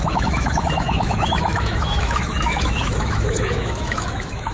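Shallow water in a stone-lined ditch trickling and gurgling around a husky lying in it, with a quick run of gurgles in the first couple of seconds.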